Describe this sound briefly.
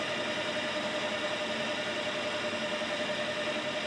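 Metal lathe turning a steel bar with a carbide-insert tool: a steady machine hum under the hiss of the cut.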